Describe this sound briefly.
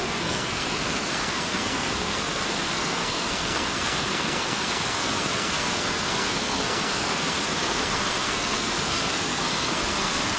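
Water spilling over small rock-ledge waterfalls into a creek pool: a steady, unbroken rush.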